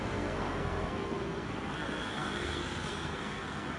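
Street traffic noise: car engines running and vehicles passing close by, a steady hum with road noise.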